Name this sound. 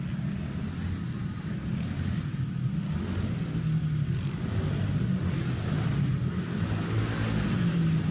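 dirt bike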